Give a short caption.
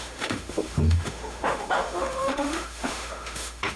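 Chickens clucking in several short bouts.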